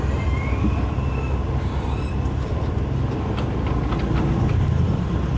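Steady low engine and road rumble from riding a motorcycle in slow city traffic, with a few faint clicks about halfway through.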